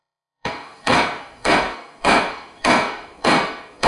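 Hammer blows struck at a steady pace, about one every 0.6 seconds, each dying away quickly; the first, about half a second in, is softer than the rest.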